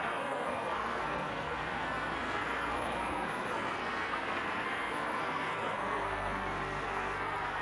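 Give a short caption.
Steady road traffic.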